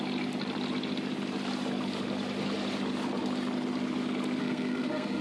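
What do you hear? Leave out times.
Aquarium filter running: a steady electric hum with water trickling and splashing into the tank.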